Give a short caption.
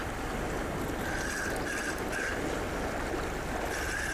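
Steady wind and water noise against the boat, heard through a GoPro's microphone, with a spinning reel being cranked in short repeated whirs.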